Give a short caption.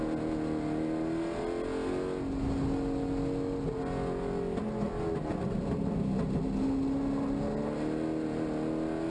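C5 Corvette Z06's LS6 V8 at race pace, heard from inside the cabin: loud, its pitch climbing under acceleration and dropping back several times as the car works through the corners.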